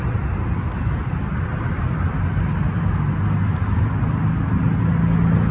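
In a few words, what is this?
vehicle engine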